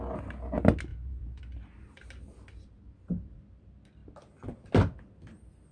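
Scattered light knocks and taps with some rustling, as cats bat pipe-cleaner toys about and a hand moves a plastic charger adapter and its cord on a wooden floor. The sharpest taps come about half a second in and about four and a half seconds in.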